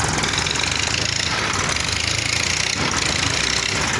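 Massey Ferguson 241 DI tractor's diesel engine running steadily with a diesel knock, working to pull a loaded trolley stuck in sand.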